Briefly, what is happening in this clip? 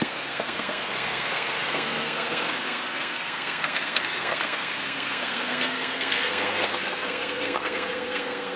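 The lifted Honda CR-V's engine working on a rocky climb, its revs rising and falling as it crawls.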